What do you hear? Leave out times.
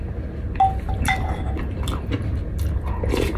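Chewing and mouth sounds of someone eating seaweed soup and rice, made up of many short wet clicks. Now and then a utensil clinks lightly against a bowl.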